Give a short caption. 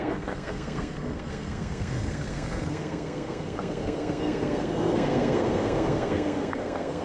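Mountain bike riding a dirt trail: a steady rushing noise from the tyres rolling and air moving past, broken by scattered knocks and rattles from the bike.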